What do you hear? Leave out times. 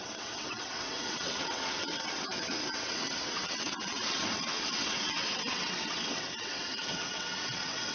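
Märklin HO model train running on metal track: a steady rattling hiss that swells as it passes close.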